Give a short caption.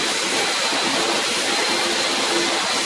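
A 3200 W three-motor 80-litre commercial wet-and-dry vacuum cleaner running steadily, with a hum and a high whine, while its floor nozzle sucks up water from a concrete floor.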